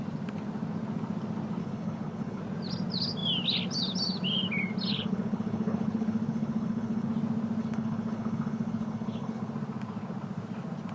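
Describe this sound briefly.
A small bird chirping in four quick bursts of rapid, high notes, over a steady low hum.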